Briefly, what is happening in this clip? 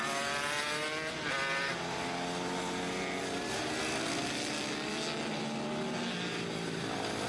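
Several supermoto racing motorcycles running at full throttle together, their engine notes climbing in pitch and dropping back at gear changes.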